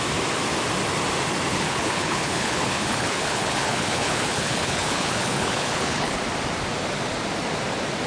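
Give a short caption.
A fast, shallow river rushing over rocks.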